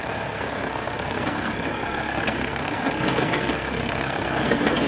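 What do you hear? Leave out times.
Yanmar B7 hydraulic excavator's diesel engine running steadily while the machine digs earth with its bucket.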